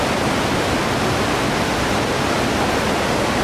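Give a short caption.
Steady, loud rushing of the Nile River's flowing water, an even hiss that does not rise or fall.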